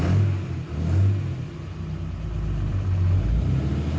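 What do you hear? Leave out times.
2012 Ram 3500's 6.7-litre Cummins turbo-diesel straight-six running and revved in several short throttle blips, rising and falling. The owner credits a newly fitted AirDog lift pump for a smoother idle and better throttle response.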